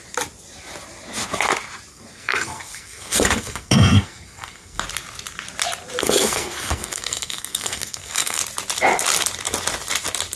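Cardboard and paper packaging of a pair of true-wireless earbuds being handled and opened by hand: a run of irregular rustles, crinkles and scrapes as the inner box is opened and the charging case is unwrapped and lifted out, loudest about three to four seconds in.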